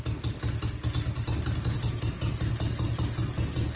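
X-Pro 125cc pit bike's single-cylinder four-stroke engine idling steadily with a fast, even beat, now running on its own after its clogged carburettor jets were cleaned.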